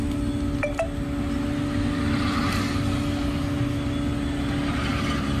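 Steady motor hum over a low rumble, with two sharp clicks close together about a second in.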